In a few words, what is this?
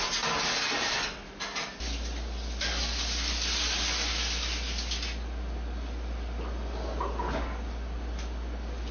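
baking pan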